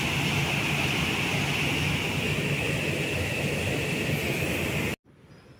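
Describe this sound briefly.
Water discharging through a dam's open spillway, a loud steady rush of churning whitewater.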